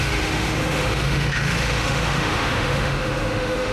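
Steady hum of a small electric motor, with one constant mid-pitched tone over a low rumble, and a short clink about one and a half seconds in.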